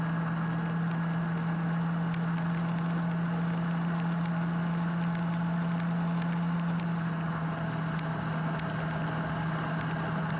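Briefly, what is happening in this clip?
Yamaha Grizzly 700 ATV's single-cylinder engine running while cruising along a road.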